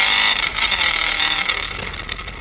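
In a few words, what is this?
car engine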